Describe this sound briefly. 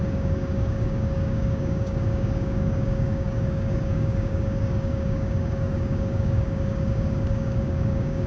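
Steady in-flight cabin noise of a Boeing 787-9 airliner: an even low rumble with a constant hum running through it.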